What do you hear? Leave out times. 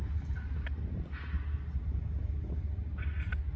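Diesel locomotives of a freight train passing slowly, their engines making a steady low rumble.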